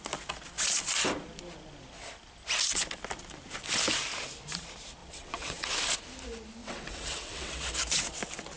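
Cardboard LP record jackets swishing and rubbing against each other as they are flipped through in a plastic bin, about five sliding swishes a second or two apart with lighter rustling between.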